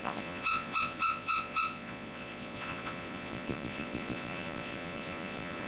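Five short, high squeaks in quick succession, about half a second in, amid puppies at play, after a sharp click at the very start. A few soft low grunts follow about three and a half seconds in, over a faint steady hum.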